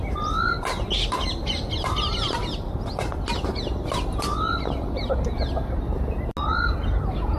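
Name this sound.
badminton racket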